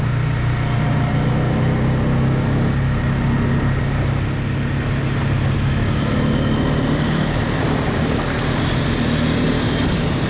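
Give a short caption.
ATV engine running steadily while under way, heard from the rider's own quad, with a constant haze of wind and ride noise over it.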